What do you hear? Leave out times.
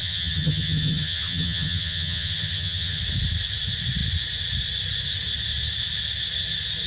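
Loud, steady chorus of insects: an unbroken high-pitched drone, with an uneven low rumble underneath.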